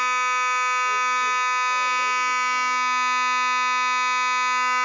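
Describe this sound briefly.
FOS (Faraday) 6120 fire alarm horn sounding continuously.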